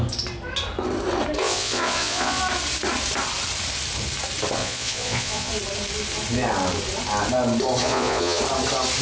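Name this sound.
frying food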